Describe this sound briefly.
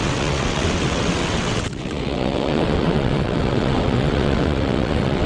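Wind buffeting the microphone: a loud, steady rushing with a deep rumble underneath.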